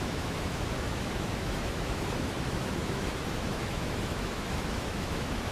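Steady rushing wind on the microphone, even and unbroken; the wooden trap sticks being set make no sound that stands out.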